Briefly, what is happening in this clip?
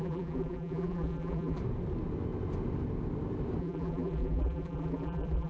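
BMW M3 running flat out at high speed.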